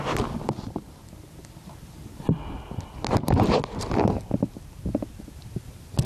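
Handling noise from a phone held close to its microphone: a run of bumps, rubs and clicks, in two clusters near the start and near the middle, with a quieter gap between.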